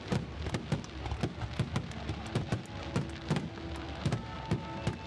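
Fireworks finale: aerial shells bursting in quick, irregular succession, two or three sharp booms a second over a continuous crackling rumble.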